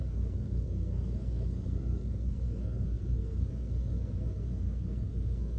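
Steady low rumble of room background noise, even throughout with no distinct events.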